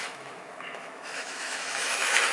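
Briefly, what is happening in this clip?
Freshly sharpened knife slicing through a glossy magazine page in a paper-cutting sharpness test.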